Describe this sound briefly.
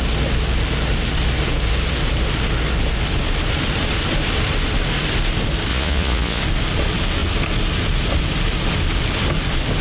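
Heavy rain beating on a pickup truck's windshield and roof, heard from inside the cab while driving, as a loud even hiss over a low rumble from the truck.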